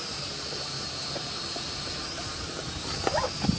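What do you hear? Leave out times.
JJRC H8C mini quadcopter's motors and propellers whining steadily and high-pitched as it flies overhead.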